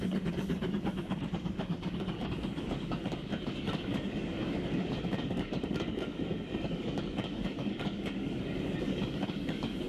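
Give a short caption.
Steam-hauled train passing close by, its wheels clattering rapidly over the rail joints.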